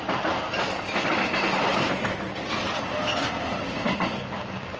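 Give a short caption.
Passenger train running at speed, heard from inside the carriage: wheels clattering over rail joints in an uneven series of knocks over a steady rush of running noise.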